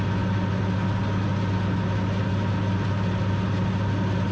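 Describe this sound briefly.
International 1086 tractor's six-cylinder diesel engine running steadily, driving a New Idea 486 round baler through its PTO shaft while the baler ties the bale with twine. A constant drone with a faint steady high whine, no change in speed.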